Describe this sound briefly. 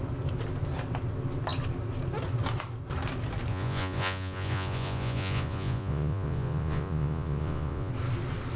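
Cooking and utensil clatter at a street-food stall: scattered knocks and clicks over a steady low hum.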